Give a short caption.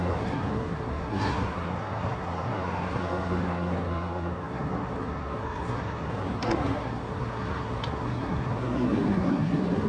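City street traffic: cars running past with a steady road noise.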